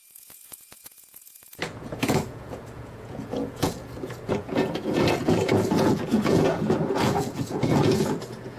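Handling noise from a Mackie 1202-VLZ3 mixing desk being taken apart: its steel chassis, circuit boards and wiring harness knock, rattle and click irregularly. A faint hiss comes first, and the knocking starts suddenly about one and a half seconds in.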